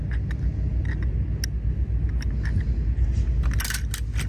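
Small metal die-cast toy cars being handled, with light clicks and clinks and a quick rattle of several clinks near the end as they knock together in a plastic basket, over a steady low rumble.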